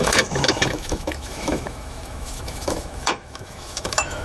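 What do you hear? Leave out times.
Scattered light clicks and knocks of metal and hard plastic as a bolt is worked into alignment through a new engine mount bracket and the plastic coolant overflow reservoir is pushed aside by hand.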